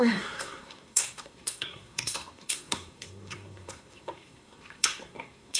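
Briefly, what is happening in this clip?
Soft mouth noises of a person tasting spoon-fed baby food: scattered lip smacks and tongue clicks.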